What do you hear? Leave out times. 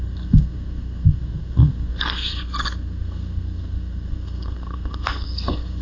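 A page of an oversized Taschen art book being handled and turned by hand.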